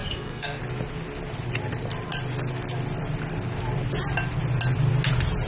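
Metal spoon clinking and scraping against a ceramic bowl in several irregular, sharp taps as a small child eats.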